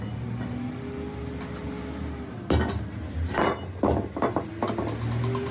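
Heavy metal engine parts clanking: a cluster of sharp metallic knocks and clinks about two and a half to four and a half seconds in, over a low steady workshop background.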